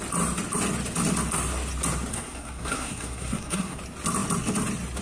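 An IFB Ultra washing machine's brushed drive motor runs with a low hum and irregular crackling clicks, several a second. The motor is sparking and jerking, and is judged to need replacing.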